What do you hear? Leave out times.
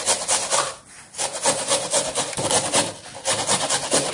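Garlic cloves rubbed against the fine holes of a flat stainless-steel hand grater, rasping in quick repeated strokes.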